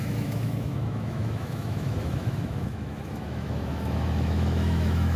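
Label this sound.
tricycle engine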